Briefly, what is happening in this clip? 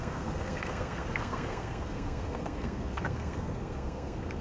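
Canoe being paddled through flood water: paddle strokes swishing and dripping, with scattered sharp knocks of the paddle against the canoe and a steady low wind rumble on the microphone.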